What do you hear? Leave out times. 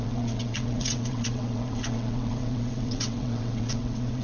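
Cuban knight anole crunching a June beetle (Phyllophaga latifrons) in its jaws: irregular sharp crunches and clicks as the hard shell breaks, in small clusters, over a steady low hum.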